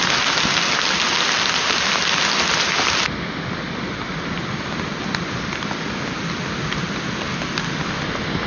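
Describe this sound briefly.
Steady rain falling, with many separate drops ticking through the hiss.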